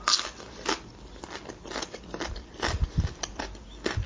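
Close-miked chewing of fresh cucumber: a run of crisp crunches and wet mouth clicks, with a low thump about three seconds in.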